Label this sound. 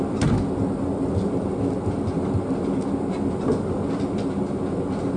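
door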